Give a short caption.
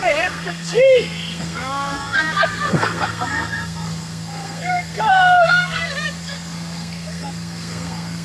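Distant, unintelligible voices of people calling out across an open field in several short spells, over a steady low hum.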